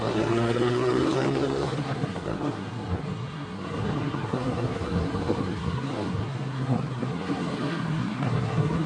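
Motorcycle engine accelerating, its pitch rising for the first two seconds or so, then running steadily at cruising speed.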